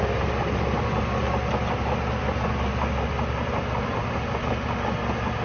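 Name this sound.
heavy machinery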